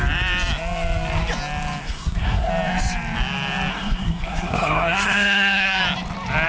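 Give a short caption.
A large flock of sheep bleating continuously, many calls overlapping at once as the flock moves across open pasture.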